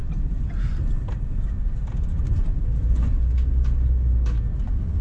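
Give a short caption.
Vehicle cabin noise from a car driving slowly: a steady low engine and road rumble.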